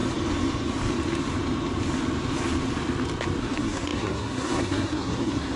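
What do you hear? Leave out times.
Steady hum and roar of a tent heater running without a break, with a few faint ticks over it.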